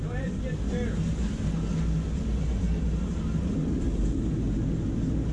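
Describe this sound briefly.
Sportfishing boat's engines running with a steady low drone, with water churning at the stern and wind on the microphone.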